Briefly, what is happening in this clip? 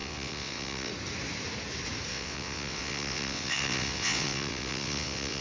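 Freight cars of a long mixed freight train rolling past, a steady rumble of steel wheels on rail.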